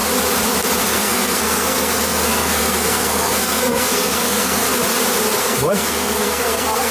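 A honeybee swarm buzzing on the open frames of a hive box, a dense steady hum from many bees at once. A brief louder sound stands out about three and a half seconds in.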